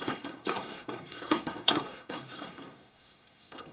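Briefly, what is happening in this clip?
Beaver VBRP milling machine's end mill cutting a cast-aluminium part: a fast, irregular clicking chatter.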